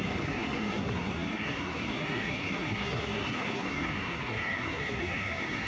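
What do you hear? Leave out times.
Container wagons of a long intermodal freight train rolling past close by: steady, loud wheel-on-rail noise with a faint high ringing.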